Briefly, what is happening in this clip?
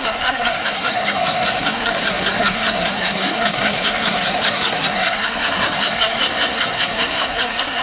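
2015 GM 5.3-litre L83 V8 idling low with a slow, even ticking over the engine's steady hum. By its speed, half that of the crankshaft, it is a top-end valvetrain tick, typical of a bad lifter.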